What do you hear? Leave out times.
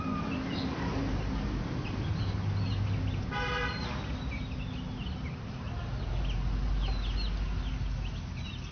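Chickens: a hen clucking and chicks peeping in many short, high cheeps, over a steady low hum.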